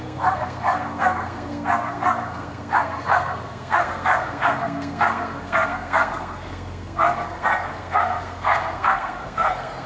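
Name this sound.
dog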